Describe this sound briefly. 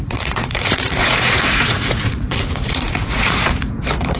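Clear plastic packaging bag crinkling and rustling as it is handled and opened.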